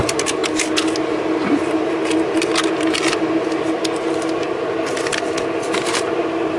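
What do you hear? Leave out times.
Cooking-prep handling sounds: light clinks, knocks and scrapes of utensils and food going into a metal pot.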